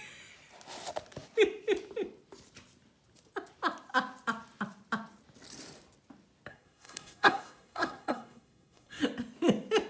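Cat and puppy paws batting and scraping at a cardboard box on a hard floor, a run of short knocks and scuffs, with short puppy grunts and squeaks in several clusters.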